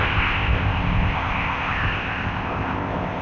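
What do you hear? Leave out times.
Steady city road traffic.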